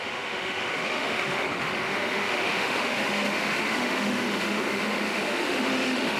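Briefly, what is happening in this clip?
Trains running through a railway station.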